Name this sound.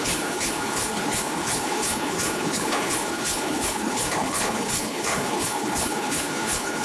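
sawmill machinery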